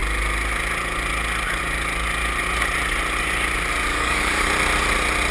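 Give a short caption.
Racing kart engine heard onboard at race speed.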